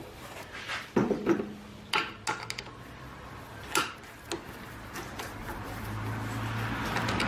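Metal clicks and knocks as a wooden blank is fitted into the jaws of a four-jaw lathe chuck, then a gritty rasp, growing louder, with a few quick ticks near the end, as the chuck key is turned to close the jaws on the tenon.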